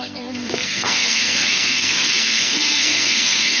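A steady hiss that sets in within the first second and then holds level.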